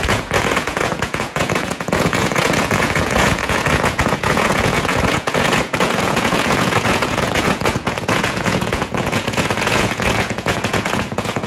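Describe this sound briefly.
A long string of firecrackers (a ladi) going off in a rapid, continuous run of small bangs.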